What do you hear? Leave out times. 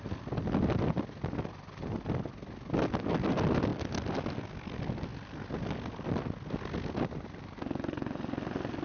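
CH-53E Super Stallion heavy-lift helicopter, its rotors and turbine engines running, heard over several cuts. First it is in flight.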